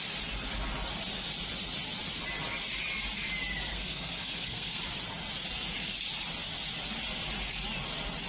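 Steady outdoor background noise: an even hiss, with a thin, continuous high tone above it and a low rumble beneath.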